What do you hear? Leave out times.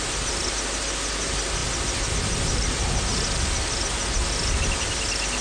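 Outdoor bushveld ambience.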